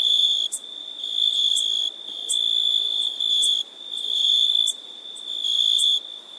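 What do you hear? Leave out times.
Cricket chirping.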